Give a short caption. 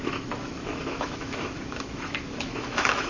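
Crisp vegetable chips being crunched and chewed: a scatter of short, sharp crackles with a few louder ones. The plastic chip bag crinkles as hands pick through it.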